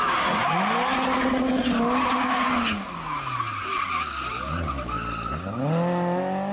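Rally car engines revving hard, with tyres skidding on tarmac as a car slides sideways and spins in a tight bend. The engine note rises about half a second in, holds, then falls away, and a second rising rev comes near the end before the sound cuts off suddenly.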